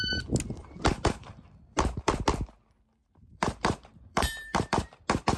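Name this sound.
gunshots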